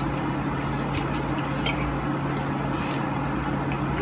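Eating sounds: scattered light clicks of a spoon and fork against ceramic plates, and chewing, over a steady low hum.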